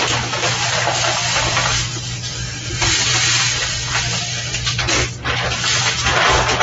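Powdered laundry detergent poured from a plastic bag into a plastic tub: a soft, faint hiss with rustling of the bag, strongest a little past two and a half seconds in.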